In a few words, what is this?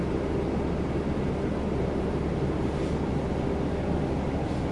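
machinery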